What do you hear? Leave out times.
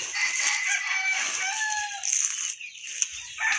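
Chickens calling.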